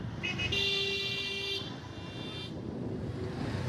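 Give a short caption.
Road traffic heard from a moving two-wheeler: a steady low rumble.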